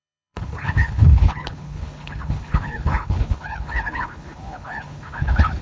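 A flock of snow geese calling: many short, high honks overlapping, starting about half a second in. Low bumps on the microphone are the loudest sound.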